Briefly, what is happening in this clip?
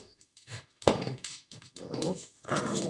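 Cavalier King Charles spaniel puppy growling in several stretches while it plays with a toy ball, with sharp clicks and knocks of the toy on a laminate floor among the growls.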